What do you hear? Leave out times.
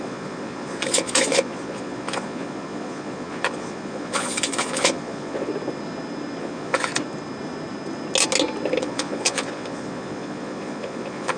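Irregular small metallic clicks and clinks of a Penn 113H Senator reel's parts and hand tools being handled and set down on a wooden workbench during reassembly.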